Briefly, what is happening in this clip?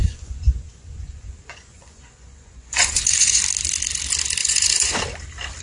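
Rustling and clicking handling noise close to the microphone.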